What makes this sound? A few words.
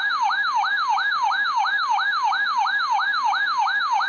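weather radio alarm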